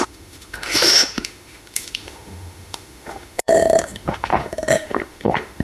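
Close-miked ASMR mouth sounds of eating juicy cherries: two breathy slurps in the first second or so, then from a little past the middle a run of wet chewing with quick smacks and clicks.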